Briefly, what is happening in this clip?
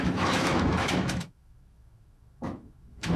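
Top drawer of a metal filing cabinet rolling open on its runners.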